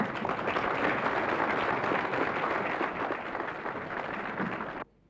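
Audience clapping steadily, the applause cut off abruptly about four and a half seconds in.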